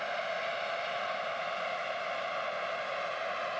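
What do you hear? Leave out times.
Large-scale RC MH-53 helicopter running under its JetCat PHT 3 turbine: a steady turbine hiss mixed with main and tail rotor noise as it flies.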